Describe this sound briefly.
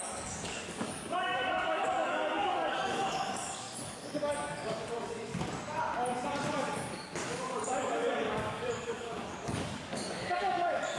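Voices shouting across an echoing indoor futsal hall during play, mixed with the thud of the ball being kicked and bouncing on the court floor and short high squeaks.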